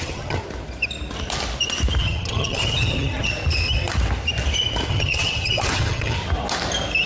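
Badminton doubles rally: rackets cracking against the shuttlecock several times a second, with trainers squeaking in short high chirps on the sports-hall wooden floor and footfalls thudding as the players move.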